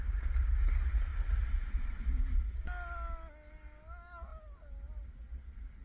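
Wind rumbling heavily on the microphone of an action camera riding down a snowboard run. About halfway through, a long wavering high-pitched call runs over it for a couple of seconds.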